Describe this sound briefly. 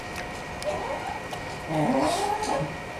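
A twelve-month-old baby making soft wordless vocal sounds.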